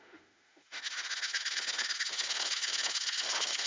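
Handsaw cutting through a wooden board in quick, steady strokes, starting about half a second in.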